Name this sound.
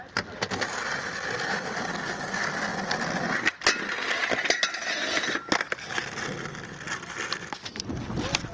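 skateboard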